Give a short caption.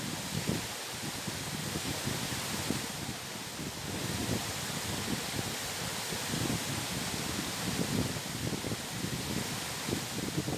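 Tall waterfall cascading down a steep rock face onto boulders: a steady, loud rushing hiss of falling water with uneven low rumbling underneath.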